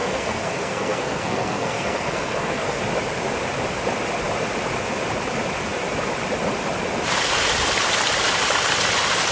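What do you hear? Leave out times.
Water of a volcanic hot-spring stream splashing over rocks in a small cascade.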